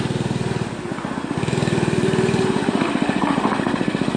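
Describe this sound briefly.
Mini bike's small single-cylinder engine running with a fast, even firing beat, growing louder as the bike comes closer.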